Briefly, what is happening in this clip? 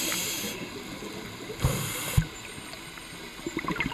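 Scuba regulator breathing underwater.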